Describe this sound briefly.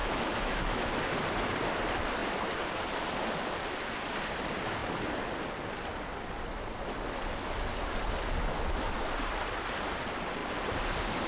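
Ocean surf.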